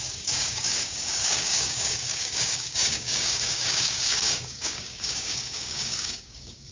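Thin plastic bag crinkling and rustling as it is handled, an irregular stream of crackles that dies down about six seconds in.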